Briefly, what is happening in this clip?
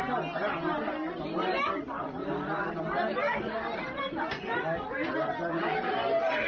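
Indistinct chatter of many people talking at once, with overlapping voices throughout.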